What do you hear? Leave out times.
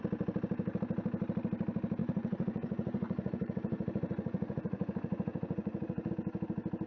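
CFMoto 300SS's single-cylinder engine idling steadily through an aftermarket slip-on exhaust, an even, rapid pulse that holds its pitch throughout.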